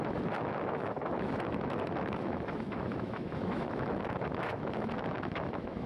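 Wind buffeting a phone microphone held out of the open window of a moving metre-gauge electric train. Under it runs the train's running noise, with many irregular small clicks and knocks.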